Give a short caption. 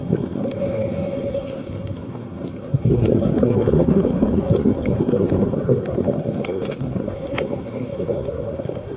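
Muffled water rushing and bubbling, recorded underwater by an action camera inside its waterproof case, with almost nothing above the low range.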